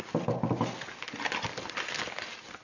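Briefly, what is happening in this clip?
Crumpled paper wrapping crinkling and rustling as hands pull it apart to unwrap a small clay cup.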